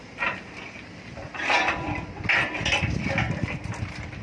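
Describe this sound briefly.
Metal clicks and clanks from the roller chain and sprocket mechanism of a QM4-45 mobile concrete hollow block machine being worked by hand.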